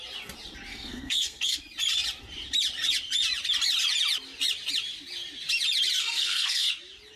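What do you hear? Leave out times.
A flock of Indian ringneck parakeets giving short, shrill squawks.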